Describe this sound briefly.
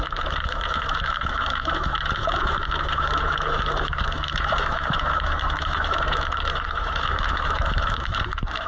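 Muffled underwater sound from a submerged camera: a steady rush of water with gurgling, and a low steady hum through the first part.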